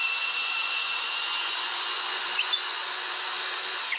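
Parkside Performance PSBSAP 20-Li A1 brushless cordless drill-driver running steadily in reverse, backing a long carpentry screw out of a hardwood beam: an even, high motor whine with the screw turning in the wood, cut off suddenly right at the end.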